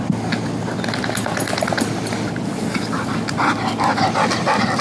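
Rhodesian Ridgeback puppy panting quickly and rhythmically, starting about halfway through. Before that comes a run of light clicks.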